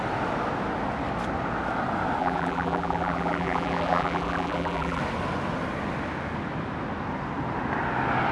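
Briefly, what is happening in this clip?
Road traffic: a steady wash of passing cars that swells several times as vehicles go by.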